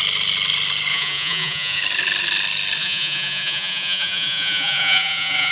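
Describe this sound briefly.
Drill spinning a square wooden blank through a two-blade dowel cutter, the blades shaving it round into a 1-inch dowel.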